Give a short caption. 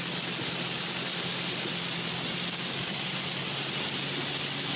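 Heavy rain pouring onto a moving car, heard from inside the cabin as a dense hiss, with a faint low hum from the car beneath it. The downpour swells and eases repeatedly.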